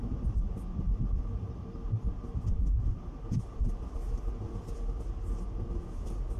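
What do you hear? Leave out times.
A car being driven, heard from inside the cabin: a low, uneven road and engine rumble that swells and fades as it goes.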